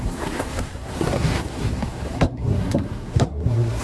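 Rustling handling noise as the camera and presenter move inside the van, with two short knocks about halfway through and a second later.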